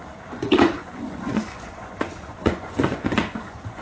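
Hard plastic knocks and clicks from a bullet-blender cup being handled and its blade base screwed on: one sharp knock about half a second in, then a quick cluster of clicks near the end. The blender motor is not running.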